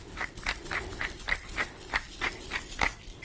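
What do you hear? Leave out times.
Hand-twisted pepper mill grinding black peppercorns.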